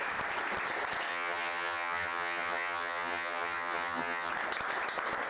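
A room of people applauding, steady clapping of many hands that dies away near the end.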